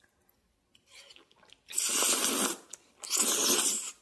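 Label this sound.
slurping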